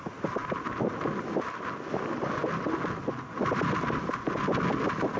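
Gusty wind buffeting the microphone, a rough, uneven rush of noise that grows stronger about three seconds in.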